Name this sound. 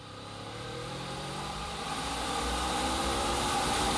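vehicle engine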